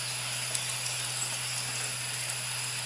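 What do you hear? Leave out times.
Steady rain falling, an even hiss with scattered sharp ticks of individual drops.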